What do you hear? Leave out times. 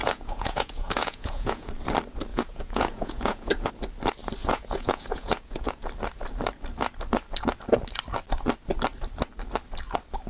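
Close-miked biting and chewing of chocolate-coated ice cream, the hard chocolate shell crunching and crackling in many quick, crisp cracks.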